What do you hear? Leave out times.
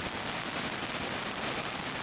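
A mountain river in flood, its muddy torrent rushing in a steady, unbroken roar.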